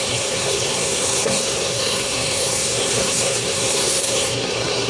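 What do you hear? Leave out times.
Small power tool motor running steadily.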